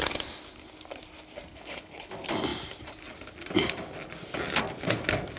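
Flexible foil accordion dryer duct crinkling in a few short bursts as it is worked by hand over the dryer's crimped exhaust outlet.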